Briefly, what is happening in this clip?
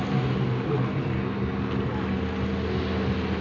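Racing jet skis (personal watercraft) running at speed, several engines droning together at different pitches with small rises and falls in pitch, with wind on the microphone.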